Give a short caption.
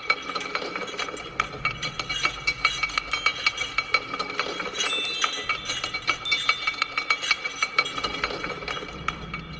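Light metallic tinkling and clinking, many small clinks over a faint steady ringing, like small chimes or chain links.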